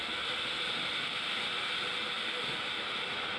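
A ground fountain firework (anar) spraying a tall column of sparks, making a steady, even hissing rush.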